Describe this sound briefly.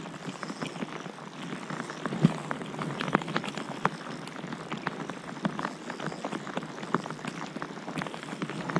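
Steady rain falling on the lake and the kayak.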